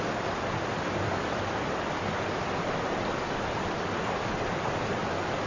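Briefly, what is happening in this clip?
Waterfall pouring into a pool: a steady, even rush of falling water that does not change.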